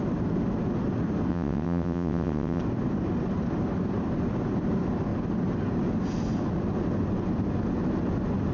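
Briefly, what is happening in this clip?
Steady low rumble of road and engine noise heard inside a moving car's cabin at cruising speed.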